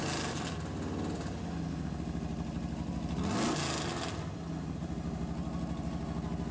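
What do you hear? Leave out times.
1965 Dodge Coronet drag car's V8 running hard through open, uncorked exhaust headers.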